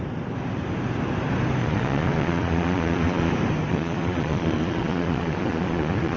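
Steady rushing wind on the microphone and road noise from a moving motorcycle inside a road tunnel, with a faint low engine hum under it.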